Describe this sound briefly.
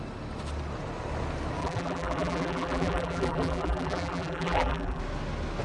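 A car drives up and pulls to a stop.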